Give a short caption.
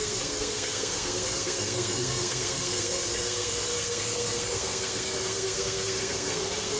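A steady mechanical hum with an even hiss, like a motor running continuously, holding two constant tones with no change in pitch.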